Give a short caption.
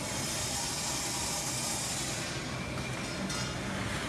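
Automated tube-processing machinery running with a steady hum.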